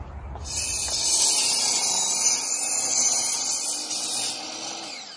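Hitachi miter saw switched on about half a second in and cutting through a wooden board, then the blade winding down with a falling whine near the end.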